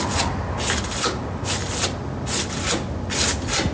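A hand tool scraping and working at the corner of an aluminium sliding-door panel's rail, in about ten short, uneven strokes, as gunk and the worn old wheels are cleared out of the wheel pocket.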